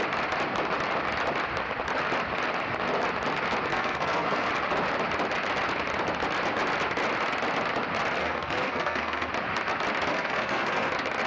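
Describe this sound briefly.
A very long pagara, a string of small firecrackers laid along the street, going off in a dense, unbroken crackle of rapid bangs.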